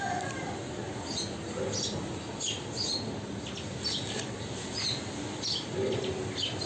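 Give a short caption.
Small birds chirping in many short, repeated high calls.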